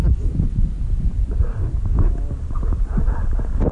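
Muffled rumbling with irregular knocks and bumps, picked up by a camera held under the water beneath lake ice, with muffled voices coming through.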